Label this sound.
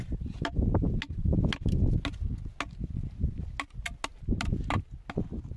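chopping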